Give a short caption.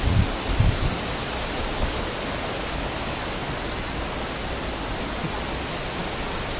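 Steady roar of a waterfall plunging into a rock pool, an even rushing hiss, with a few low bumps.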